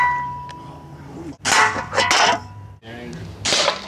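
Target shooting at stacked aluminium beer cans: a sharp crack at the start with a metallic ring that fades over about a second, then further sharp bursts in the middle and near the end.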